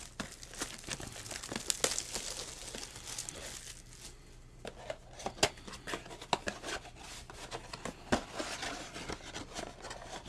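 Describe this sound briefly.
A 2019 Topps Chrome Sapphire trading-card box being torn open by hand, with crinkling, rustling and many small crackles and clicks of cardboard, wrapping and cards being handled.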